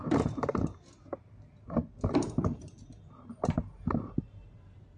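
Mixer-grinder jar and its plastic lid being handled on a kitchen counter: a series of short clicks, knocks and rattles in a few quick clusters, with no motor running.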